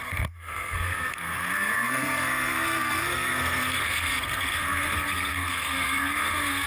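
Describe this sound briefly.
Snowmobile engine running under way, its pitch rising and falling as the throttle is worked, with wind and track noise on the hood-mounted microphone.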